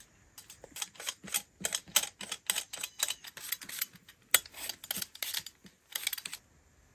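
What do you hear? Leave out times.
Handheld vegetable peeler scraping the skin off a potato: a few scattered scrapes.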